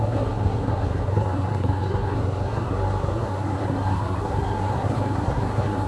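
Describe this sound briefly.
Steady low drone of a motor vehicle's engine and road noise while driving along, heard from aboard the vehicle.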